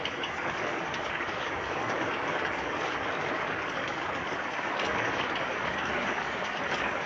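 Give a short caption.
Heavy rain falling on water and wet ground: a steady hiss dotted with the clicks of individual drops.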